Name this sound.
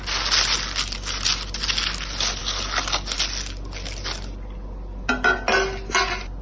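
plastic wrap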